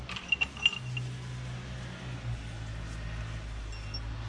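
A steady low hum, with a few light clicks and short ringing clinks about half a second to a second in, typical of parts and tools being handled on a workbench.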